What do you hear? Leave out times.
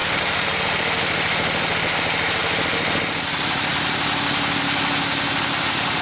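Band sawmill running, its blade cutting lengthwise through a trembesi (rain tree) log: a steady, dense hiss of the cut over the machine's hum.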